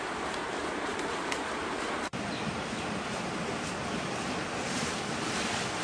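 Steady rushing of a nearby river, with a brief dropout about two seconds in.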